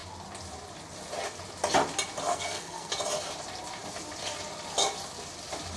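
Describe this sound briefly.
Sliced okra frying in oil in a pot on a gas stove, sizzling steadily.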